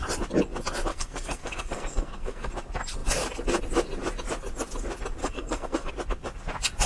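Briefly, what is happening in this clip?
Close-up crunching and chewing of crispy fried pastry rolls.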